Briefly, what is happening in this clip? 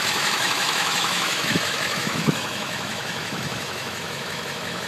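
Ford 7.3 L Powerstroke turbo-diesel V8 of a 1999 F-350 idling steadily, heard from inside the cab, with a few light knocks.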